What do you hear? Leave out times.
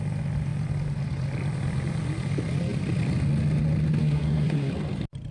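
Piston engine of a large model tow plane running with its propeller.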